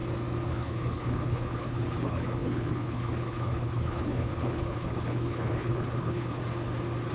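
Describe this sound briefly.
A steady mechanical hum made of a few constant tones over a light hiss.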